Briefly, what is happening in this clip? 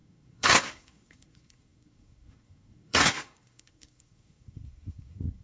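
Gunshots from an M16 rifle with a .22LR conversion.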